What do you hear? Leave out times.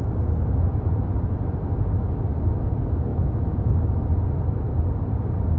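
Car driving along at a steady pace: an even, low rumble of tyre and road noise with the engine running.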